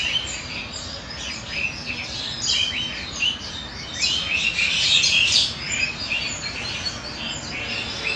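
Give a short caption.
Many small birds chirping and twittering, with short, quick calls overlapping one another.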